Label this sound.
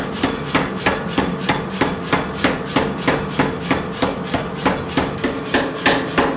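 power hammer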